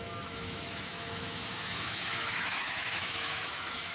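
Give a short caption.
Heavy thunderstorm rain hissing steadily. Under it, an outdoor tornado warning siren holds a steady tone that slowly swells and fades.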